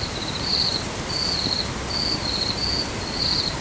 La Bruyère de Saint-Clair, La Hoguette, France - Crickets and Bird scarers Bombs on a quiet night.
Crickets and Bird scarers Bombs in the distance on a quiet night.
Set up: Tascam DR100 MK3, CAD e70 cardio.
France métropolitaine, France, 2 May 2020